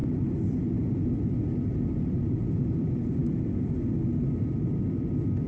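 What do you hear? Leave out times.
Steady loud cabin noise inside a Boeing 737-900 on approach with its flaps extended: a deep rushing roar of engines and airflow.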